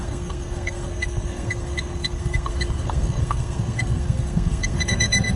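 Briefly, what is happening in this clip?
White's TRX pinpointer probing a dug hole in soil, giving short single beeps at uneven intervals.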